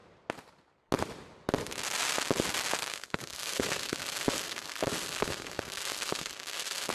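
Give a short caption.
Fireworks.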